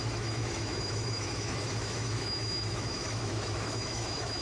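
Military transport helicopter hovering overhead, its turbine engines and rotor running steadily: a high whine over a low, wavering drone.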